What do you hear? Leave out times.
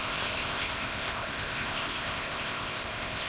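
Pieces of beef tendon and shank sizzling steadily in hot oil in a frying pan as dark soy sauce is spooned over them.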